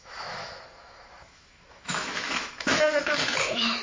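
A person's voice: a breathy hiss lasting about a second near the start, then about two seconds of voiced sound in the second half with no clear words.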